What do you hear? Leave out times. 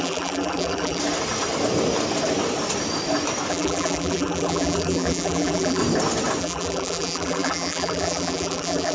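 Outdoor night ambience at the tail end of a thunderstorm: an even hiss with scattered faint clicks and drips. Over it runs a high, evenly pulsed chirping and a low steady trill. No thunder clap stands out.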